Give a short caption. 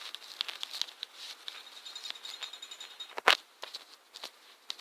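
Irregular light taps of fingertips typing on a tablet's touchscreen keyboard.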